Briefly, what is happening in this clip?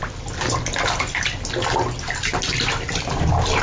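Heavy wet canvas drop cloth being sloshed and squeezed by hand in a bathtub of coffee dye: irregular splashes and swishes of water.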